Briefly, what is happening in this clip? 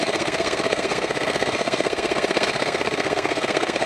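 A boat's engine running steadily and loudly, with an unchanging level throughout.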